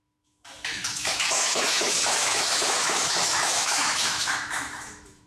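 Applause from a small group of people, starting suddenly about half a second in and fading out near the end.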